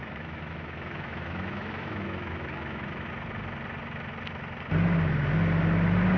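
Truck engines running on a muddy track. About four and a half seconds in, a nearer engine suddenly gets much louder and holds a steady high rev, easing off slightly near the end.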